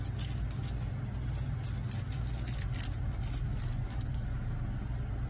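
Thin gold hot-stamping foil crinkling as it is handled by hand: a quick run of crisp rustles for about four seconds, stopping near the end. Under it runs a steady low hum.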